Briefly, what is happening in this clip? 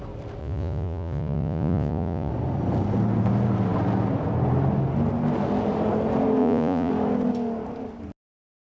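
Sports car engine revving and accelerating.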